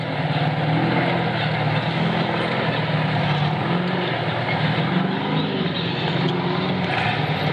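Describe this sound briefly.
Rock-racing buggy's engine running at a loud, steady level, the revs rising and falling as it crawls over boulders.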